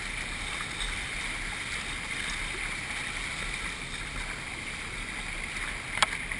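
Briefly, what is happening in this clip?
River whitewater rushing and splashing around a whitewater kayak and its paddle blades as it runs a rapid: a steady wash of water noise.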